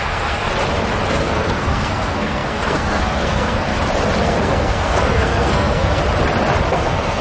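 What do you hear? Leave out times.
Sea waves washing and splashing against the boulders of a rocky shore, a steady rushing wash that swells a little as each wave breaks.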